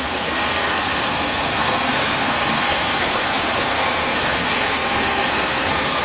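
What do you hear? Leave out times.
Steady, even background noise with no distinct events, like a constant hiss or fan-like rush.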